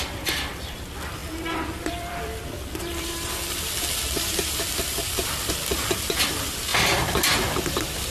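Food frying in a hot iron karahi as shredded vegetable is tipped in from a plastic colander. The sizzling hiss thickens about three seconds in, with a couple of louder bursts of sound just before eight seconds.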